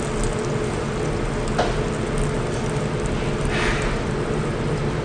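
Batter-coated hot dogs (corn dogs) frying in a pan of hot oil, sizzling steadily, with a short louder flare of sizzle about three and a half seconds in.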